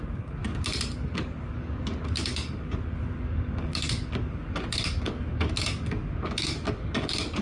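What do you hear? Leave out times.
Socket ratchet clicking as it backs off the motorcycle's rear axle bolt.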